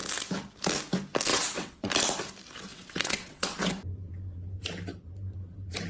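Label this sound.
slime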